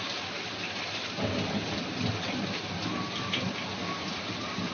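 Hail and rain falling steadily on a paved terrace, a continuous even hiss, with a low rumble joining about one and a half seconds in.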